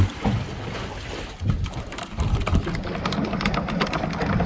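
Water splashing and lapping against a small boat's hull with wind rumble on the microphone, and a run of sharp crackling drips and splashes through the middle.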